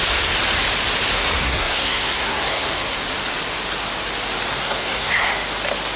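A steady hiss that slowly fades, with a few faint short clicks near the end.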